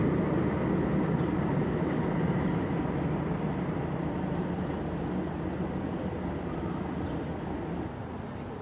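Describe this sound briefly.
Strasbourg tram running past the platform.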